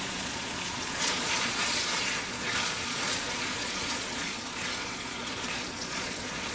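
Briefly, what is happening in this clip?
Spaghetti in tomato and beef sauce sizzling steadily in a frying pan while a wooden spatula stirs and tosses it, with a few sharp taps against the pan.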